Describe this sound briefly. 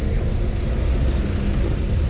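Steady low wind rumble on the microphone of a bicycle-mounted action camera, mixed with the engines of slow road traffic close alongside.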